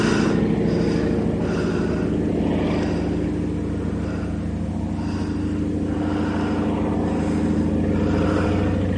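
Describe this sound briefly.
An engine running steadily: a low, even drone made of several held tones.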